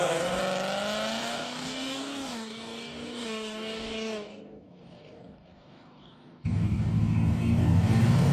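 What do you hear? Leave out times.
Muscle-car engine revving hard at high rpm, its pitch wavering up and down.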